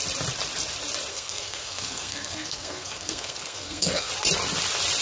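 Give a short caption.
Chopped onions sizzling in hot oil in a metal karahi, stirred with a metal spatula that clinks against the pan now and then.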